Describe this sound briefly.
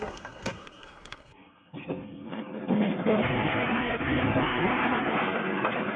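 Two vehicle crashes.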